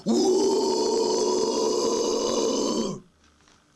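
A man's guttural death metal growl, unaccompanied, held steadily for about three seconds and cut off abruptly.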